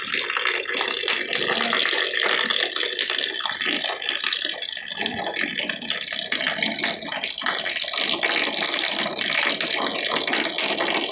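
Rainwater runoff pouring in a thin stream from a roof edge and splashing onto a metal roofing sheet, with rain pattering on the sheet and ground around it; a steady dense spatter that goes on without a break.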